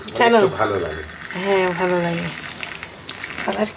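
Boiled water poured from an aluminium pot into mugs, a faint trickle under a voice that speaks and holds a note in the first half.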